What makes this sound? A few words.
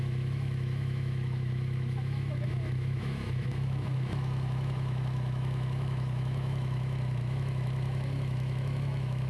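motorcycle engine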